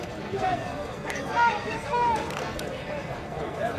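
Spectators' voices in football stadium stands: several people talking and calling out over a general crowd murmur.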